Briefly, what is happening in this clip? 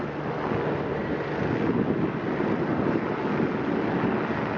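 Rescue helicopter taking off and climbing away: loud, steady rotor and turbine noise.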